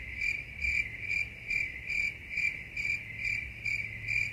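A cricket chirping steadily, about two short chirps a second.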